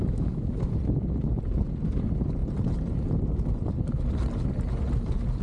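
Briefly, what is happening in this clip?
Wind buffeting the camera microphone on a fast mountain-bike descent, a loud steady roar, mixed with the bike's tyres rolling over loose gravel.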